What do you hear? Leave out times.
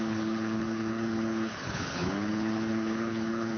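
Honda FL350 Odyssey dune buggy's single-cylinder engine running hard at a steady high pitch while driving fast on a dirt track. The throttle is lifted and reapplied again and again, about a dozen times, each dip sweeping quickly back up to speed, over a steady rushing noise.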